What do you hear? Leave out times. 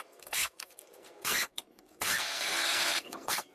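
Short metallic clicks and knocks of hand tools on a tractor diesel engine.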